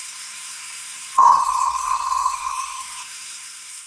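A single sonar-style ping about one and a half seconds in: one sharp tone that rings and fades over about two seconds, over a steady faint hiss.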